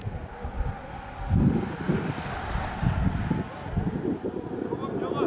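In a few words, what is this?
car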